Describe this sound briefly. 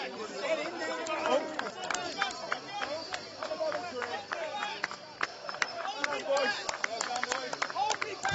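Footballers shouting and cheering together in celebration close to the microphone.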